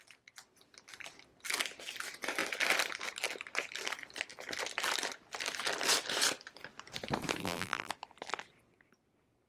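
Clear plastic bag crinkling in a series of bursts as it is pulled off a hard plastic display base.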